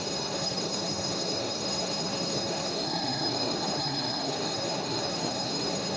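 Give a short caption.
High-speed spindle of a CNC engraving machine, running steadily while a micro end mill cuts a metal mould block. It is a steady high whine of several held tones over an even rushing noise.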